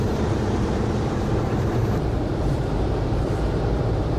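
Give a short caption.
Camper van driving along a mountain road: a steady engine drone and tyre-on-road rumble, heard from the moving vehicle.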